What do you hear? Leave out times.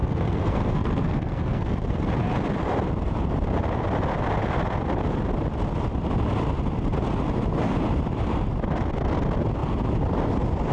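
Speedboat under way with its 400 hp Mercury outboard running steadily, heavy wind buffeting the microphone over the engine noise.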